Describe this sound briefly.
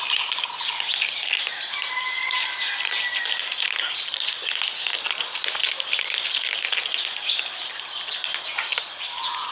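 Kittens crunching dry cat kibble, many small crisp clicks throughout.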